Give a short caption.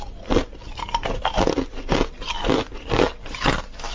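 Frozen matcha green tea ice being bitten and chewed: a continuous stream of rapid, crisp crunches.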